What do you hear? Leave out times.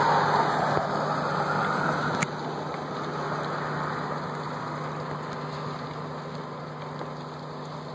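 A vehicle engine runs steadily at idle, a low continuous hum.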